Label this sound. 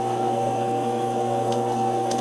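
lathe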